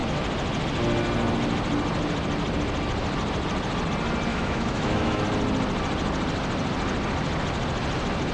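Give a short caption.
Helicopter in level cruise flight: steady, unchanging rotor and engine noise mixed with rushing air.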